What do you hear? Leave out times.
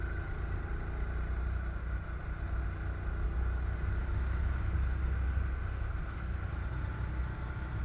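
Go-kart engine heard from on board the kart through a lap, its note rising on the straights and falling back as it slows for corners.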